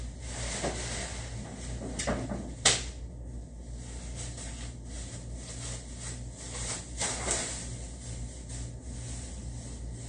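Scattered knocks, clatters and rustles of a person handling things at an office desk while cleaning, with a sharp click about two and a half seconds in, over a steady low hum.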